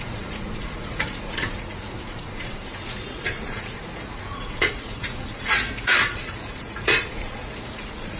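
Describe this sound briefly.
A stainless steel plate being handled and greased by hand: light rubbing with scattered metallic clinks and knocks.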